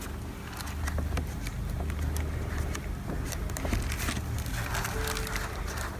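Stamp album pages being turned by hand: faint, scattered flicks and rustles of stiff paper over a low steady hum.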